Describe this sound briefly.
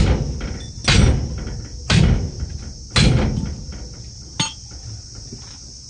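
Hand hammer striking the steel hub of a tractor-trolley wheel during a tyre change.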